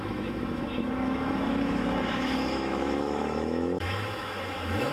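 A car engine droning as the car drives off, its pitch sinking slowly. At a sudden cut about four seconds in, another engine takes over with short rises and falls in pitch, like quick throttle blips.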